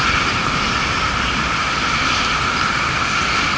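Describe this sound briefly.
Steady outdoor background noise.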